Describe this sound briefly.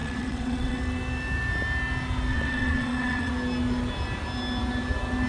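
Electric motor and propeller of an E-flite PT-17 RC biplane whining as it flies overhead.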